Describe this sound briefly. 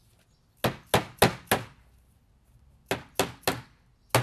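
A hammer striking a plastic above-ground pool step unit while it is being assembled.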